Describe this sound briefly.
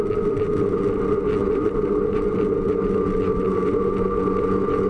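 Snowmobile engine running steadily while under way on the trail.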